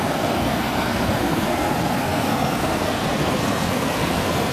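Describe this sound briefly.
Heavy flow of muddy water pouring over a concrete dam spillway and churning in the pool below: a steady, loud rush of water that keeps an even level throughout.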